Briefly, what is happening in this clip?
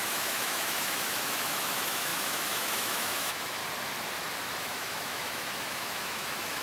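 Floodwater rushing over a road and gushing out of broken pavement and curbing: a steady, loud rush of water that changes abruptly in level and tone several times.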